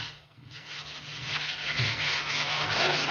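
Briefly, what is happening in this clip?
Sandpaper rubbed by hand along the edge of freshly ironed-on PVC edge banding on a laminated MDF board, in four spells of scratchy strokes with short pauses between them, smoothing the edge of the banding.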